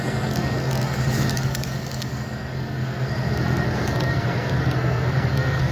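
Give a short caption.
Bus engine and road noise heard from inside the passenger cabin.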